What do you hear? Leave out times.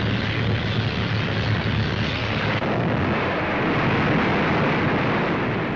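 Steam catapult launching a test load.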